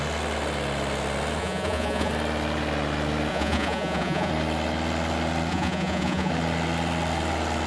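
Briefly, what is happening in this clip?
Mahindra tractor's diesel engine labouring steadily as it hauls a loaded trailer through deep mud, its pitch wavering up and down with the load.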